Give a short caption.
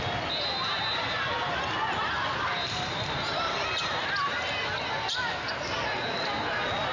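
Din of many overlapping voices in a large indoor hall, with the sharp smacks of volleyballs being hit.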